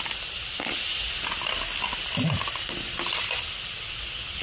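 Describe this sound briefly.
A little water sizzling in a kadhai as lumps of jaggery are dropped in.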